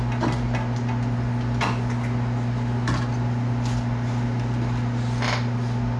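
Several light clicks and knocks of tools and a can being handled on a workbench, over a steady low hum.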